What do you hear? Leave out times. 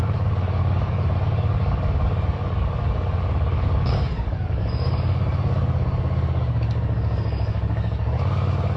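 Engines of a motorcycle escort and the vehicles it accompanies running at walking pace: a steady low rumble.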